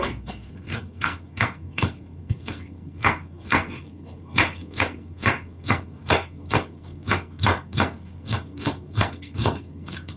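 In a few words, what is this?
tap, knife chopping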